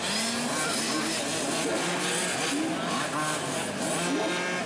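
A pack of 1/5-scale petrol RC race cars' small two-stroke engines revving together, many engine notes rising and falling over one another, as the race starts.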